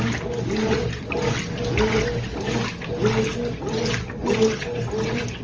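Brastemp top-load washing machine agitating a load of clothes in soapy water: the agitator motor drive runs in a quick even rhythm, reversing a few times a second, while the water and laundry slosh in the tub.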